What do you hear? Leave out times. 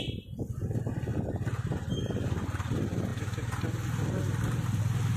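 Motorcycle engine running steadily while riding, a low even hum with road noise over it.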